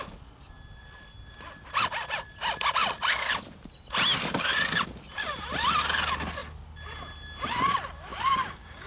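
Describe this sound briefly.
Traxxas Summit RC truck's brushed 775 electric motor and geartrain whining in short, repeated throttle bursts while crawling over rocks, the pitch rising and falling with each burst.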